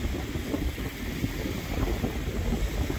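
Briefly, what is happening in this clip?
Wind buffeting the microphone in uneven gusts, over small waves washing onto a sandy shore.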